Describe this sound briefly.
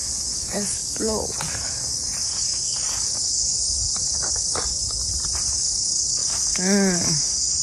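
A dense chorus of insects shrilling steadily at a high pitch, without a break.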